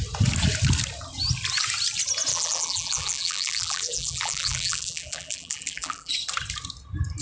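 Hands squeezing and crumbling wet, grainy sand-cement under water in a tub: water sloshing and squelching, with dense fine gritty crackles. Low sloshing surges at the start and again near the end.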